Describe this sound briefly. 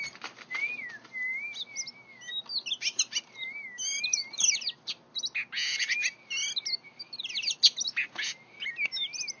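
Oriental magpie-robin singing softly and almost without pause.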